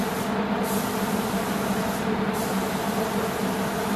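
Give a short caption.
Steady drone of paint-booth ventilation with a low hum.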